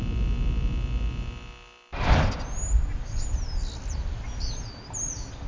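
Low steady hum of a large empty arena, cutting off about one and a half seconds in. Then quieter outdoor ambience with a few birds chirping in short rising and falling calls.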